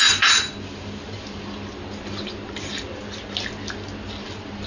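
A silicone spatula mixing chicken in a thick yoghurt-and-spice marinade in a glass bowl: two loud quick scrapes against the glass at the start, then faint soft wet stirring with small clicks.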